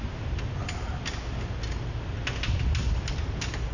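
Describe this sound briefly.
A large sheet of wrap vinyl being lifted off its paper backing liner, flexing and crackling.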